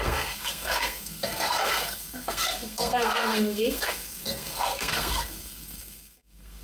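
Metal spoon stirring and tossing biryani rice in a large metal pot on the heat, each stroke a rustling scrape against the pot, repeating about every half second to second.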